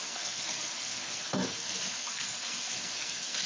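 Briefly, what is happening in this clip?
Kitchen tap running into a sink while a pan is washed, with a few sharp knocks of dishes.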